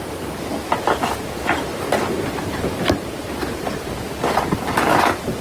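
Small wooden figures tapping and clicking as they are set down on a felt mat, a scatter of soft knocks with one sharper click about two and a half seconds in. Near the end, a short rustle and a few knocks as a hand picks more figures out of a woven basket.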